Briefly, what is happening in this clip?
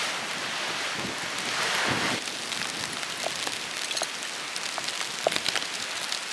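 Rain falling steadily, with individual drops ticking sharply.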